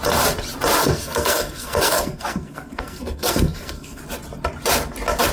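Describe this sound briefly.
Korean radish being julienned on a hand mandoline slicer.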